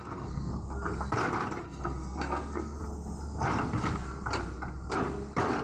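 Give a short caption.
Caterpillar hydraulic excavator's diesel engine running steadily while its steel bucket scrapes and knocks against stones in the trench, with many sharp clanks and rocks clattering at irregular moments.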